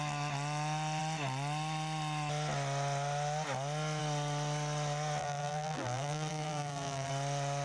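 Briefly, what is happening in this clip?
New West 628 two-stroke chainsaw running at full throttle and cutting into sengon wood. The engine note sags again and again as the chain bites under load.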